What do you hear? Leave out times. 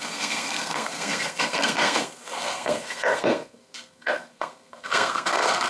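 A wooden marking gauge's pin scratching along the edges of a board in a run of short strokes, scribing the depth line for a resaw cut. There are a few light knocks from the board being handled.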